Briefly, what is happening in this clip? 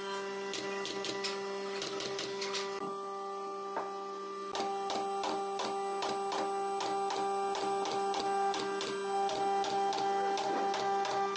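Pneumatic nail gun driving nails into pine boards.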